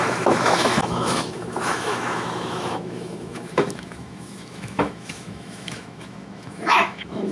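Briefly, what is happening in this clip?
A puppy making a few brief, faint whimpers, among scattered knocks and rustling from the phone being handled.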